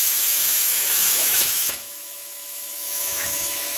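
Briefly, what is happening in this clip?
Handheld plasma cutter cutting sheet steel.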